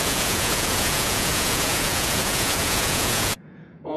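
Loud, steady television static hiss that cuts off abruptly about three and a half seconds in.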